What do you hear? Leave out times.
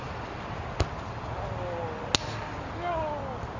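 A volleyball being struck during a rally on a sand court.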